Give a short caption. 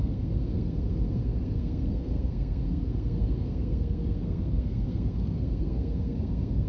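Steady, low cabin rumble of a jet airliner on final approach with its flaps extended: engine and airflow noise heard from inside the cabin at a window seat.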